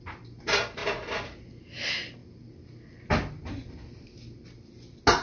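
Scattered knocks and clatter of hard household objects: a few light clicks about half a second in, a single heavier knock midway, and a quick run of louder knocks near the end.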